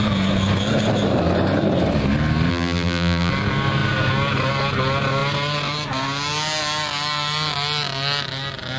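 Small engines of youth mini quads (ATVs) running and revving; in the second half the revs waver quickly up and down as a quad pulls away.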